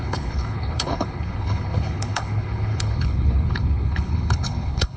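Wiring-harness plugs being pushed onto the camshaft actuator solenoids of a 2014 Chevy Cruze: several sharp plastic clicks and handling knocks over a low steady hum, the loudest click about two and a half seconds in.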